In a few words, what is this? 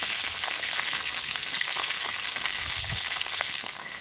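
frying food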